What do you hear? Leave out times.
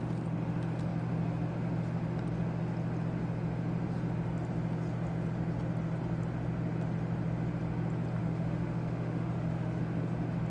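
Running noise inside a 500-series Shinkansen train in motion: a steady low hum and rumble.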